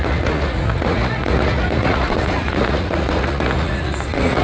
內湖區港富里, Taipei City - firecrackers
Traditional Festivals, The sound of firecrackers
Please turn up the volume a little. Binaural recordings, Sony PCM D100+ Soundman OKM II